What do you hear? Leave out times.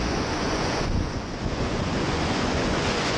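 Whitewater rapids rushing around a kayak, heard close up through a point-of-view camera's microphone and mixed with wind noise on the mic, with a few louder surges.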